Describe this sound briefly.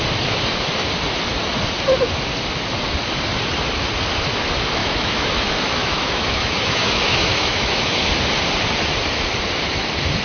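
Sea surf washing up the beach in a steady rush, with a low wind rumble on the microphone.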